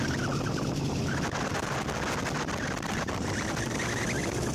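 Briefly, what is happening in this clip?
Small aircraft's engine and propeller running steadily in flight, under heavy wind rush on the microphone.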